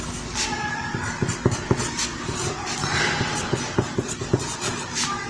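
HB pencil writing on paper: faint scratching with many short taps as each character is stroked out.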